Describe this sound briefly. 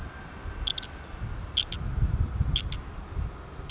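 Wind buffeting the microphone in uneven gusts of low rumble, under the faint steady whine of the Boeing 757's jet engines on final approach, slowly dropping in pitch.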